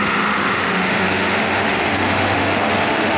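Fire truck engine running as the truck approaches, a steady low drone with road noise.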